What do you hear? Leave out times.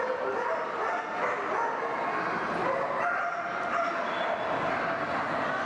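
Dogs barking and yipping over and over, many short barks overlapping, with voices underneath.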